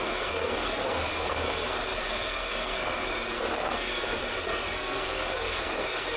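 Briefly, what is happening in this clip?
Electric hand mixer running steadily, its twin beaters whipping butter, sugar and eggs in a plastic bowl.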